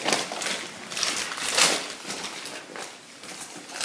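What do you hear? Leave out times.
Christmas wrapping paper rustling and crinkling in irregular bursts as wrapped presents are handled.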